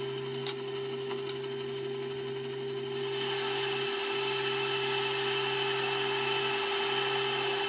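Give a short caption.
Metal lathe starting up and running steadily with a constant hum.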